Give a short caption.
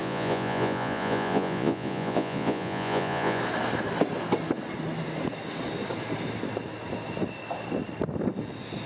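Virgin Voyager diesel-electric train running past along the platform: a steady low engine hum, with its wheels clicking over rail joints.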